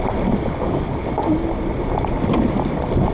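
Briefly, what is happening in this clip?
Suzuki Jimny rolling slowly over a dry, stony riverbed: a low rumble with irregular knocks and crunches of stones under the tyres.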